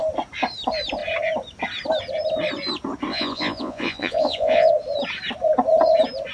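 A flock of backyard chickens clucking and calling without a break, with many short, high, falling chirps overlapping throughout.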